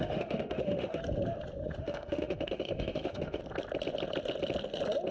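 Airsoft gun firing rapid full-auto strings of shots, a fast even clatter that thickens about two seconds in, over a steady hum.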